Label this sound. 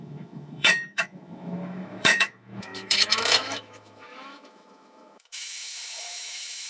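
cordless drill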